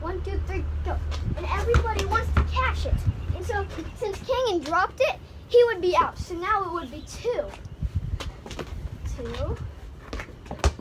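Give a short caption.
Children calling out and laughing during a ball game.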